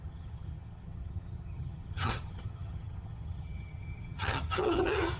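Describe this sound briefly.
A man's breathing.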